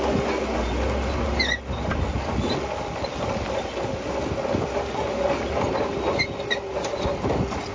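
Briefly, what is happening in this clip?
Shantui crawler bulldozer at work pushing stone: its diesel engine runs steadily under load, with frequent clanks and knocks from the steel tracks and the rock.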